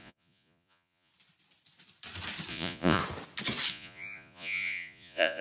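A corgi-type dog vocalizing: two loud breathy bursts, a short rising squeal, then a quick run of short yips near the end.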